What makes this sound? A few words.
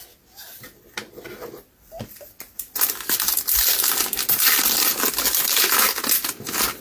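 card pack wrapper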